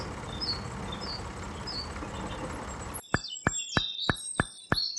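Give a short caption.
A tractor engine running, probably a dubbed effect for the toy tractor.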